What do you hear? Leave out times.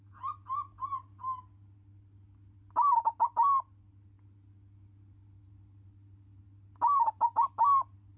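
Silver-coloured zebra dove (perkutut) cooing.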